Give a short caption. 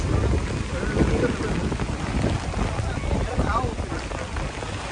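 Heavy rain and strong gusting wind in a thunderstorm, the rain pelting a boat's deck and the wind buffeting the microphone in a steady low rumble.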